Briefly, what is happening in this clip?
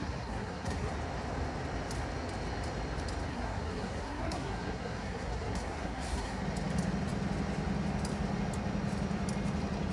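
CSX diesel locomotive running steadily while it is turned on a turntable.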